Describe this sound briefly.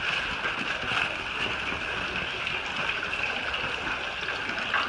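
Steady outdoor ambience: an even, high hiss with no clear pitch that slowly grows louder.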